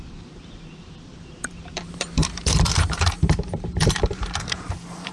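Metallic jangling and clicking of fishing gear being handled, starting about one and a half seconds in, as a freshly caught bass is unhooked and weighed. A faint steady low hum runs under it.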